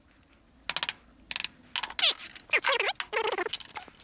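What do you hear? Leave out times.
Hand tools being worked and handled at a woodworking bench: bursts of scraping and knocking with metallic clinks.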